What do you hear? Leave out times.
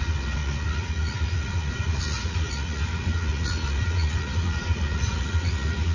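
Freight train of limestone hopper cars rolling past a grade crossing: a steady heavy rumble of steel wheels on rail, with a few short clanks.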